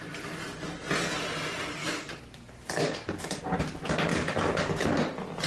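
Packing tape tearing as the flaps of a cardboard shipping box are pulled apart by hand. A drawn-out scratchy peel comes first, then several sharp rips from about two and a half seconds in.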